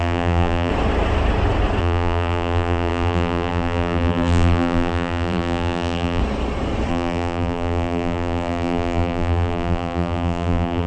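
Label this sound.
street traffic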